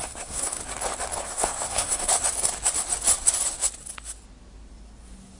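Damp rice flour being rubbed by hand through a stainless steel mesh sieve: a dense, scratchy rasping of quick strokes against the wire mesh that stops about four seconds in.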